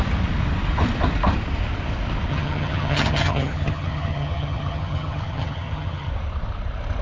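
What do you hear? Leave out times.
Colas Rail Freight Class 37 diesel locomotive, with its English Electric V12 engine, on the rear of a test train, running away into the distance: a steady low rumble of engine and wheels slowly fading.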